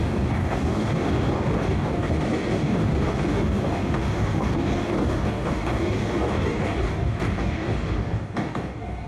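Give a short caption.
A Japanese level-crossing warning bell rings steadily as a Sotetsu Line commuter train approaches.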